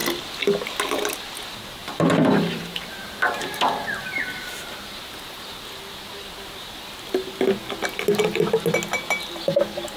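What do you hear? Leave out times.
Liquid being poured with glass clinking and scattered knocks.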